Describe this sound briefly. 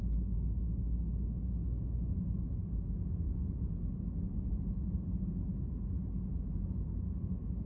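Steady low rumble of a car being driven, with road and engine noise running evenly throughout.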